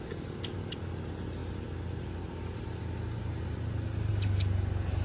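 A motor vehicle's engine running, a low hum that grows steadily louder from about halfway through, with a few short high clicks over it.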